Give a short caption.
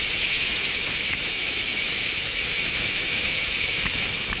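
Wind rushing over the microphone of a camera on a road bike riding at about 30 km/h, with the bike's own rolling noise.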